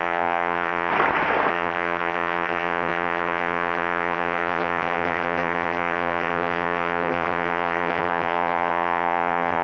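Large arena audience applauding steadily, a dense even clapping with a few voices calling out over it.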